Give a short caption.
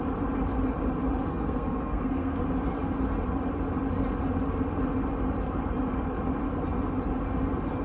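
Steady drone of a jet airliner in flight, heard from inside the cabin: engine and airflow noise with a low hum running through it.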